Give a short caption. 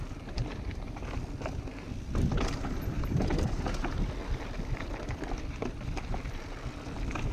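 Mountain bike riding down a dirt trail: tyres rolling over dirt and stones, and the bike rattling over bumps, with wind rushing over the microphone.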